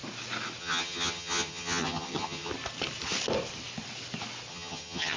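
Knife slitting packing tape on a cardboard box and the flaps being pulled open: scattered scrapes, rips and rustles, with a knock about three and a half seconds in.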